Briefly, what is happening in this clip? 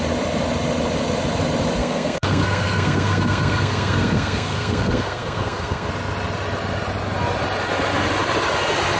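Kubota DC-60 combine harvester's diesel engine running steadily as the machine works.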